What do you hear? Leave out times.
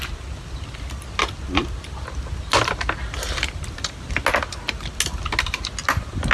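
Irregular clicking and clattering of sikad-sikad sea-snail shells and metal spoons and forks knocking against shells, plates and dishes as several people pick the snail meat out. A few sharper clacks stand out.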